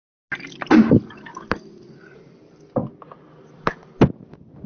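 Wet dripping and splashing at a bathroom sink while a man brushes his teeth, with a splashy burst about a second in and a few sharp taps later on.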